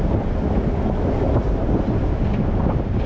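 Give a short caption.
Ford Bronco driving, its road and engine rumble heavily buffeted by wind on a GoPro microphone, with scattered small knocks.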